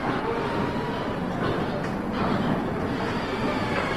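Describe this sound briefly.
Steady din of a car assembly line: running conveyor machinery with faint whining tones and a few short clanks.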